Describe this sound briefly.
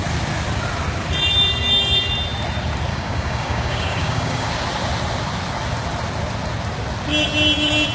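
Road traffic moving through floodwater, a steady low rumble.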